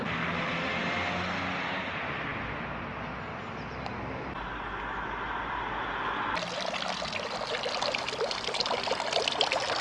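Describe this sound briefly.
Water streaming from the two spouts of a village fountain and splashing into its stone basin: a steady rushing splash that grows louder.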